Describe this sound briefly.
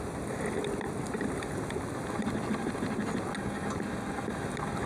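Underwater ambience picked up by a camera held under the sea: a steady hiss with scattered sharp clicks and crackles at irregular intervals.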